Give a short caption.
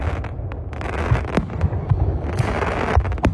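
Fireworks display.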